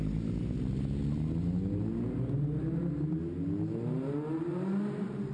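Sport motorcycle engines running close by, then accelerating away, the engine note climbing in pitch for a few seconds before easing off near the end.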